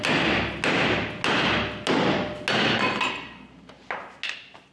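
Large hammer pounding a steel C-notch section into the rear frame rail of a Chevy C20 truck, driving it into place. Six heavy ringing blows come about every 0.6 s, then two lighter taps near the end.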